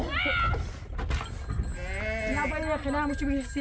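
Young goats bleating: a short call just after the start, then a long quavering bleat from about halfway through.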